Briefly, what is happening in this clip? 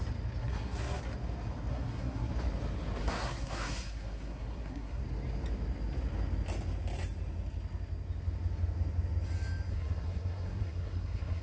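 Passenger train rolling slowly past at close range.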